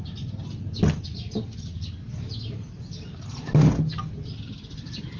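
Small birds chirping repeatedly in the background over a low steady hum, with a sharp click about a second in and a louder knock near four seconds.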